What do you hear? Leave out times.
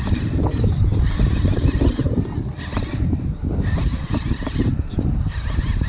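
Conventional lever-drag jigging reel being cranked.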